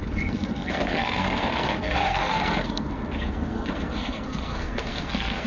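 Steady wind rumble on the microphone with street and traffic noise while riding a bicycle through town. Faint, higher tones come and go between about one and three seconds in.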